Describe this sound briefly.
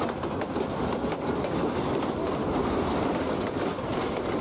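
Bangladesh Railway passenger coaches rolling past close by: a continuous rumble with a quick clatter of wheels over the rail joints.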